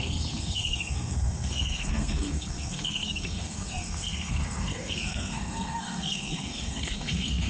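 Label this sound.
bird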